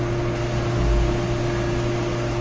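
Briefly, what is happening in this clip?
Steady background hum from a machine or appliance.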